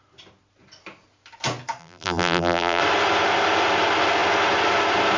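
A few faint clicks, then about two seconds in the steady running noise of a metal lathe comes in suddenly and holds. The lathe is spinning an off-centre cam blank in its chuck, ready to turn the offset cam surface.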